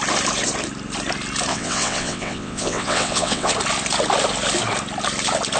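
Stream water trickling, with small irregular splashes.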